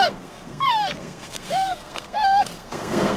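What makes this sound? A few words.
red panda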